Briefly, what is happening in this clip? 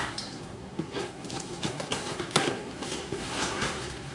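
Scissors snipping through kraft paper and cardboard packaging, with the paper and cardboard rustling and crinkling as the wrapping is pulled open. Irregular, with scattered short sharp snips and clicks.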